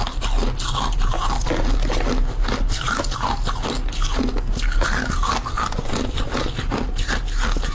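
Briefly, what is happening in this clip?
Ice being bitten and chewed close to the microphone: continuous crunching and crackling with no pause.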